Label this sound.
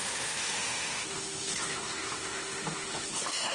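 frying pan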